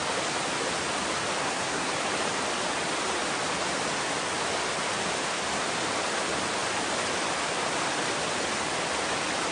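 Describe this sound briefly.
Waterfall pouring over rocks into a pool: a steady, even rush of falling water.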